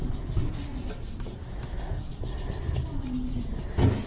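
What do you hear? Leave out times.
Alcohol wipe rubbed by hand over the freshly sanded primer of a Cushman scooter's front fender: a faint, steady swishing, cleaning off sanding dust before paint, with a few brief knocks scattered through.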